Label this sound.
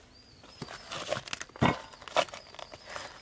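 rustling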